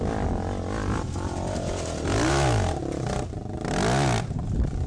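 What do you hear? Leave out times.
Quad ATV engine revving up and down repeatedly as it is ridden through snow.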